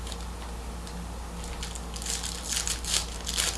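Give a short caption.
Plastic wrapping crinkling and tearing in short, scattered rustles as trading card boxes and packs are opened, over a faint steady low hum.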